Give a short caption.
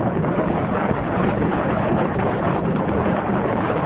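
Steady wind rushing over a microphone on the roof of a moving car, mixed with the car's road and tyre noise.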